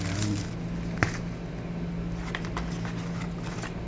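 Handling noises of a phone unboxing: soft rustling of paper inserts and a rubbery phone case in gloved hands, with small clicks and one sharp click about a second in, over a steady low hum.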